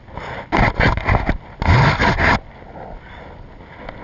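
An aluminium extension ladder clanking and scraping as it is handled: a quick run of knocks about a second in, then a longer scrape.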